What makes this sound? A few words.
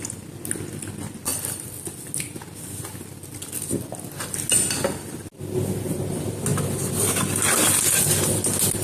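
frying oil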